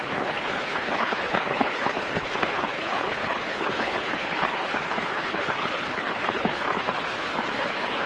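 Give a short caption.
Heavy rain falling steadily: a dense, even patter with occasional louder individual drops.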